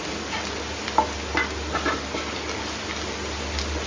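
Chopped garlic, onion and chili flakes sizzling in hot oil in a nonstick frying pan while a wooden spatula stirs them, with a few short scrapes and taps of the spatula on the pan around the middle.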